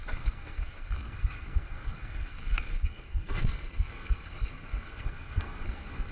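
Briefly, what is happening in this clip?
Mountain bike descending a rough dirt trail: constant rumble and rattle of the tyres and bike over bumps, with sharp knocks from harder hits.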